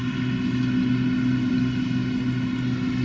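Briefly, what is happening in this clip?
Claas Dominator combine harvester, converted for pumpkin threshing, running steadily as it works through the field: a loud, even engine and threshing drone with a strong low hum.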